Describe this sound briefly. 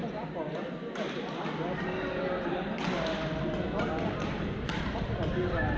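Sharp, irregular smacks of badminton rackets hitting shuttlecocks on several courts, over steady overlapping chatter of many players in a large, echoing gym.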